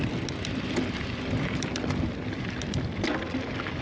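Mountain bike rolling over a loose dirt trail: a steady rush of tyre and wind noise with a few sharp clicks from gravel and the bike's parts.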